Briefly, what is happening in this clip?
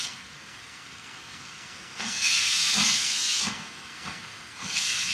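WD Austerity 2-8-0 steam locomotive moving slowly with its cylinder drain cocks open, blowing off steam in four long hissing bursts.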